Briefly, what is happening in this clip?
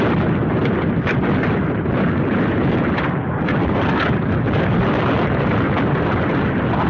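Wind buffeting a camera microphone: a loud, constant rumbling rush, with scattered sharp clicks.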